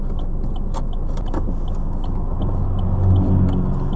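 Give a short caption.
Car cabin heard through a dashcam.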